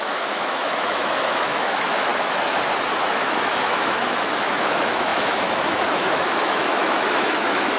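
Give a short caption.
Little Qualicum River rushing below a railway bridge.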